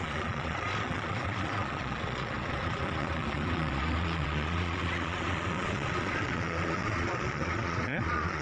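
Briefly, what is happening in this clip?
Outdoor roadside noise with a motor vehicle running and indistinct voices.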